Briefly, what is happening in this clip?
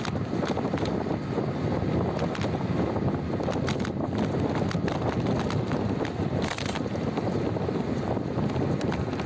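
Wind buffeting the microphone while moving along a road: a loud, uneven low rushing noise, with a few faint clicks scattered through it.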